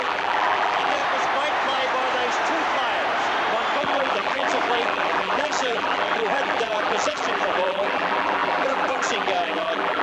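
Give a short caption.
Large football crowd: many voices shouting and calling at once in a steady, dense hubbub.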